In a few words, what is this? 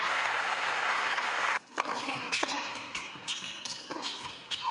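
applause, tennis ball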